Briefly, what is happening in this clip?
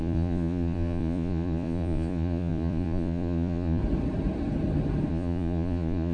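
Steady low rumble inside the cabin of an Airbus A320 taxiing, its jet engines at idle, with a faint steady hum over it.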